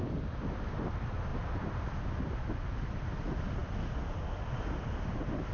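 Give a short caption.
Loud wind buffeting the microphone over steady vehicle and road noise.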